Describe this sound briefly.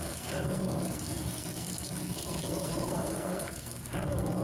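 A Panasonic 16 kg top-load washing machine filling: a steady stream of water pours from the dispenser onto the sheets in the drum, splashing.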